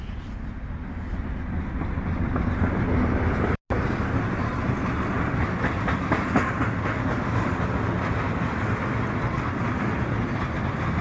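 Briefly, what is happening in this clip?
Heavy freight train passing close by.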